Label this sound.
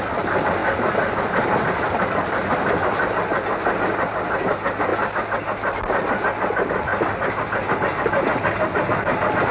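steam locomotive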